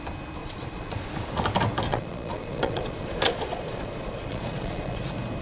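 Small metallic clicks and scrapes of a long, specially made screwdriver turning out the brass nozzle deep inside a Walbro carburetor's aluminium body, with a cluster of clicks about one and a half seconds in and one sharper click about three seconds in.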